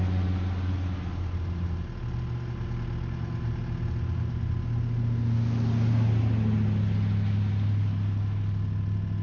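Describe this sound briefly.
Cat 259D compact track loader's diesel engine running under throttle as the machine drives off a gooseneck trailer.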